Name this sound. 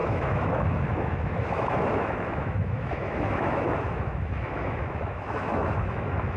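lake waves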